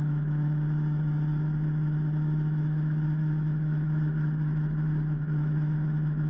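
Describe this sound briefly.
Can-Am Maverick Trail 800 side-by-side's Rotax V-twin engine running at a steady, constant speed.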